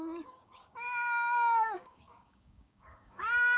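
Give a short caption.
Domestic cat caterwauling in a territorial standoff with another cat: long, drawn-out yowls.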